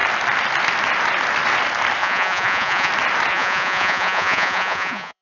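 Large audience applauding steadily, many hands clapping at once; the applause cuts off suddenly about five seconds in.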